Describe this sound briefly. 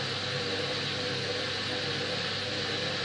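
Hoover front-loading washing machine running its delicate cycle: a steady motor hum with a slightly wavering mid tone under a constant even hiss.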